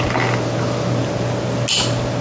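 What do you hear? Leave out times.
Scattered small metal clicks and taps as fingers turn the knurled thumb nuts that hold down a Koolance CPU-370 water block.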